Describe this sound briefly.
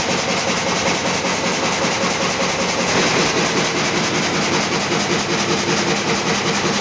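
Heavy sawmill machinery running as a log is fed through a large log saw: a steady, loud din with a fast, even rhythmic clatter.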